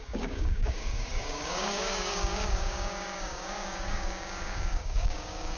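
Quadcopter drone's propellers whining as it leaves the hand and climbs away. The pitch rises about one and a half seconds in, then holds with a slight waver.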